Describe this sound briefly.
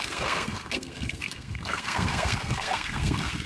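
Footsteps splashing and sloshing through shallow muddy water, coming as an irregular series of wet splashes with a few heavier thuds.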